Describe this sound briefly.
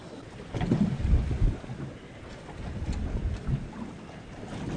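Low, gusting wind rumble on the microphone aboard a small fishing boat, with water moving against the hull; it swells and fades several times, with a few faint ticks.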